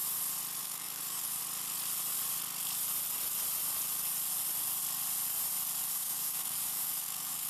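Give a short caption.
Troy-Bilt 2200 psi pressure washer running steadily, its oscillating-tip water jet spraying against concrete with a constant hiss.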